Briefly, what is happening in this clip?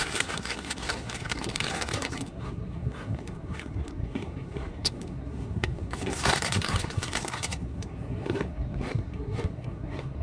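Crunchy whole grain animal crackers being bitten and chewed close to the microphone.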